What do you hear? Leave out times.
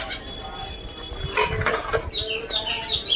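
Birds calling and clucking in the background, with many short chirps.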